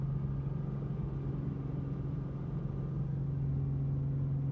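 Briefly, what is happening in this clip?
Cessna 175's piston engine and propeller running steadily, a constant low drone with no change in pitch.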